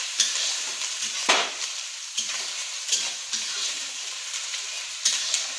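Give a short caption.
Onions frying in oil in a black kadai, a steady sizzle, while a metal spatula stirs and scrapes them.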